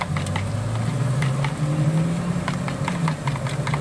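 A spoon clicking and scraping against a plastic container as a thick sour cream sauce is stirred, in irregular clusters of taps. Under it runs a steady low engine drone that rises in pitch about halfway through.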